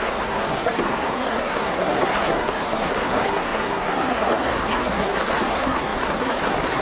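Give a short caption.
Stream flowing over rocks: a steady, even rush of running water.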